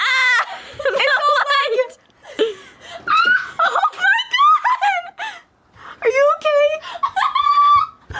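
Young women shrieking and laughing in high-pitched squeals and giggles, set off by one of them walking barefoot in the snow.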